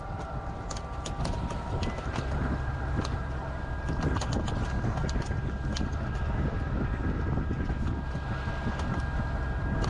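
Small fishing boat's motor running steadily under way, with wind buffeting the microphone and scattered clicks and knocks throughout.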